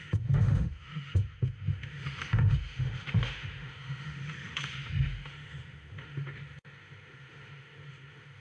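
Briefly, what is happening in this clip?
On-ice ice hockey sounds close to the goal: skate blades and goalie pads scraping across the ice in bursts, with several sharp clacks of sticks and puck.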